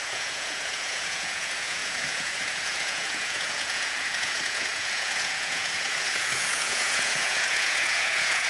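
Roco model trains, the ÖBB 1216 and 1142 electric locomotives with their wagons, rolling along the track: a steady rushing rattle that grows louder as they come near.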